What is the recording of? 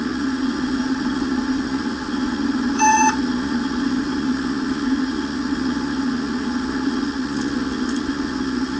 CPU Motor
This is the recording of my CPU running through Korg 300 Contact microphone.
recording, korgcm300, contactmic